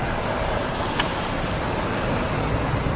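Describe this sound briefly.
Steady road noise of a moving vehicle: engine and tyre rumble with no impact.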